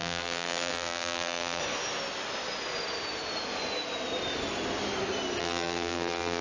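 Homemade turbocharger-based gas-turbine jet engine running with a loud, steady rush. Its high turbine whine falls steadily in pitch as the rotor slows.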